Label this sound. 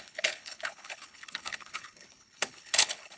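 knocking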